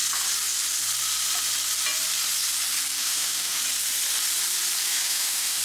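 Tamari-marinated tuna pieces sizzling steadily in a hot nonstick frying pan as they are turned over with a fork. The sizzle cuts off suddenly near the end.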